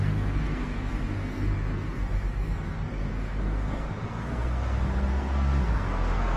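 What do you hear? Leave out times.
Street traffic: a car passing along the road.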